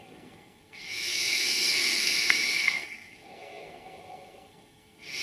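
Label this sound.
vape atomizer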